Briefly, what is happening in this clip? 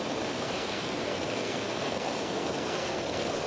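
Skyranger microlight in level flight, heard from on board: a loud, steady rush of engine, propeller and airflow noise.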